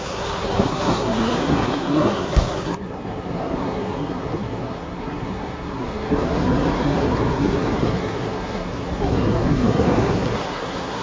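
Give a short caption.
Wind buffeting the microphone over the steady wash of sea waves, with a few brief knocks.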